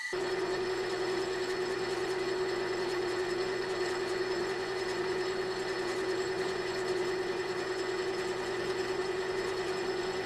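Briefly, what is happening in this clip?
Benchtop lathe running while a cut-knurling tool cuts a knurl into a hollow iron pipe: a steady motor whine over the noise of cutting.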